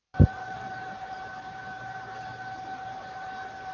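A short thump as a video-call microphone opens, then steady background hiss with a low hum and a steady high whine from that open microphone.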